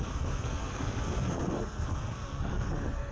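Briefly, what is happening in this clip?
Wind buffeting the microphone as a Onewheel XR electric board rides along a street, over the rumble of its treaded tyre on asphalt.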